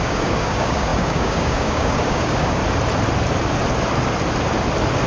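Rocky mountain stream running over a small rapid close by: a steady, even rush of water.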